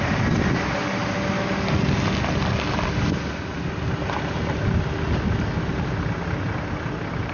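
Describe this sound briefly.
5.7 L V8 gas engine of a Dodge Ram 2500HD pickup running steadily.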